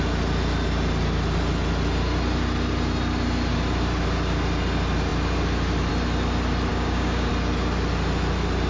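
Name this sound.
sawmill engine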